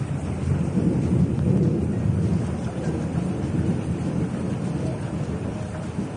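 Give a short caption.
Heavy tropical rain pouring down steadily.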